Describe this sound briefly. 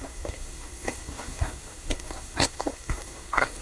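Close-miked biting and chewing of madeleines: a run of short sharp clicks from bites and chews.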